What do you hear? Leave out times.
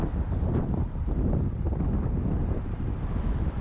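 Wind rumbling over the microphone of a camera riding on a moving bicycle, mixed with the steady noise of car traffic on the road alongside.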